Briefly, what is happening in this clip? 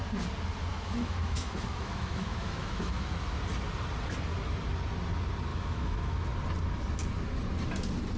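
Passenger train coach interior while running: a steady low rumble with scattered clicks and rattles.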